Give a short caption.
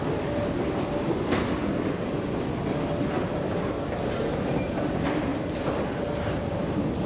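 Steady rumbling din of an underground metro station with a constant hum, a few faint clicks, and two very short high pips.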